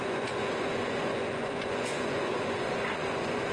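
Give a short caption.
Concrete mixer truck's diesel engine running steadily while its drum turns and discharges down the chute, a loud unbroken drone with a constant hum. A few faint clicks of hand tools sound through it.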